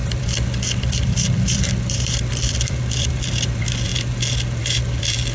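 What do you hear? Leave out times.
Monarch caterpillar chewing a milkweed leaf.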